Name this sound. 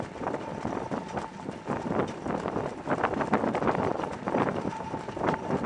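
horse hooves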